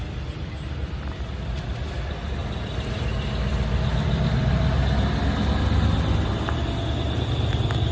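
A low, steady engine rumble of an idling truck, growing louder about three and a half seconds in.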